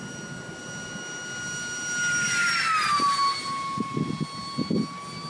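Radio-controlled model airplane making a low pass: a high motor whine swells and drops in pitch as it goes by, about two and a half seconds in, then carries on lower and quieter as it climbs away. A few low knocks near the end.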